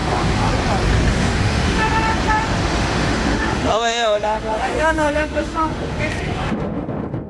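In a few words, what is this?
waves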